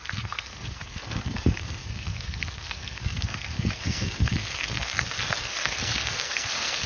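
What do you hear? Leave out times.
Batter-coated chicken balls deep-frying in a kadai of hot oil.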